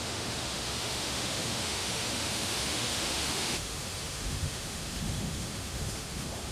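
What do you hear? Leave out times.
Outdoor ambience.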